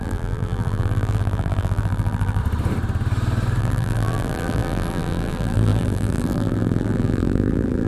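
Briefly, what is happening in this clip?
Royal Enfield Hunter 350's single-cylinder engine running as the motorcycle pulls away and rides on, rising and falling in pitch with the throttle and gear changes, over steady wind noise.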